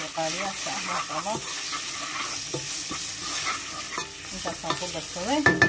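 A wooden spoon stirs spices, bay leaves and onion sizzling in hot oil, with repeated scraping strokes across the bottom of a stone-coated non-stick pot. Two sharp knocks come near the end, after which the stirring stops and only the sizzle is left.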